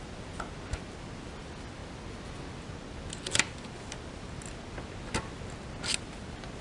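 A few faint, brief metallic clicks and taps, the loudest about three and a half seconds in and again near six seconds, from handling a center punch set in the pin hole of a mill knee's crank adapter.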